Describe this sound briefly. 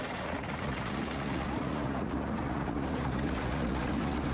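Lightning Racer wooden roller coaster train running on its wooden track, a steady loud rumble and rattle of the wheels.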